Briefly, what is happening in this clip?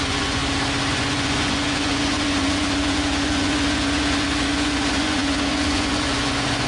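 LG WT7300CW top-load washer's direct-drive motor spinning the tub during the test cycle's spin test: a steady mechanical whir and hum.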